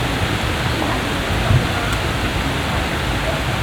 binaural recording. standing on a balcony during heavy shower. rain fading in and out, really quickly form wall of water to sparse drops. neighbor talking on the phone. distant shouts, kids playing outside despite unpleasant weather.
Poznan, Poland, 13 July 2014, 20:20